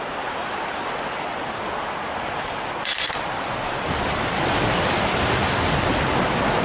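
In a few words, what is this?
camera shutter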